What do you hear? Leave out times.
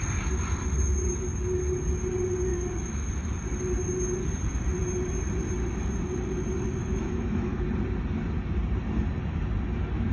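Coal hopper cars of a freight train rolling past, with a steady rumble of steel wheels on the rails.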